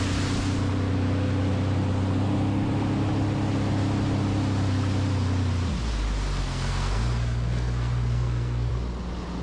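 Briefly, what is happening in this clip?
Personal watercraft engine running steadily at speed, with the jet's water rushing and wind noise.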